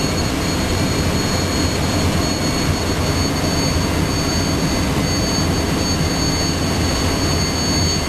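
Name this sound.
jet engine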